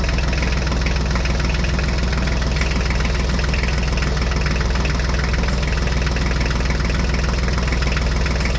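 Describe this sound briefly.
Tractor engine sound running steadily at a deep idle with a knocking beat.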